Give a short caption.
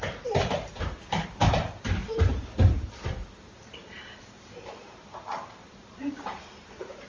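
A dog's paws knocking and thudding as it steps about on an inflatable FitBone balance platform and spiky half-ball balance pods.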